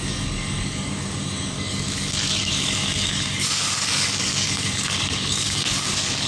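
Hot melted butter poured over a şırdan (stuffed lamb abomasum), sizzling on contact. The sizzle grows louder about three seconds in, with a few light clicks near the end.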